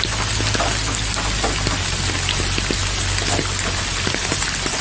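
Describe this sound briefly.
Rain falling steadily, with many separate drops ticking on a hard wet surface over an even hiss and a low steady rumble underneath.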